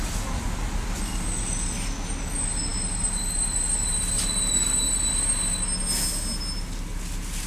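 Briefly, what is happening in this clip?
Steady low hum of a MAZ-203 city bus heard from inside the cabin.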